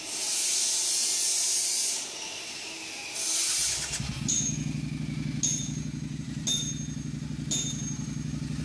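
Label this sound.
motorcycle exhaust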